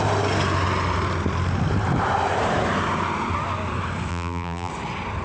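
A motor vehicle going past on the road, its engine hum and tyre rush swelling up and then slowly fading over a few seconds.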